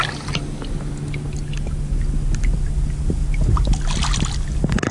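Small splashes and water lapping against the side of a bass boat as a bass is let go by hand and swims off, with many light clicks and drips over a steady low hum.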